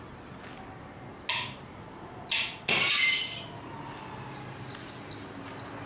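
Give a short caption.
Hammer striking and breaking glass on cobblestones: several sharp blows with glass clinking.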